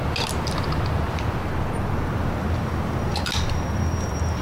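Two sharp clicks from a small mint box being handled, about half a second in and again near the end, over a low steady hum.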